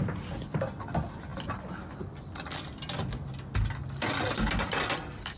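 Spinning reel's drag clicking in a rapid, steady metallic run as a hooked striped bass pulls line off. About four seconds in there is a loud rustle with a couple of low knocks from handling in the boat.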